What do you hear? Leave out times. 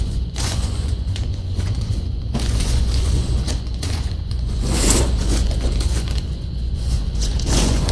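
Irregular rustling and crinkling of a brown kraft-paper drop cloth, with scraping of wire and pull string being fed by hand into PVC conduit.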